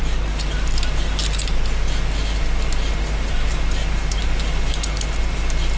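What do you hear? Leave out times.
Light, irregular clicks and taps of a femtocell's plastic casing and circuit board being handled and fitted together, coming in small clusters, over a steady low hum.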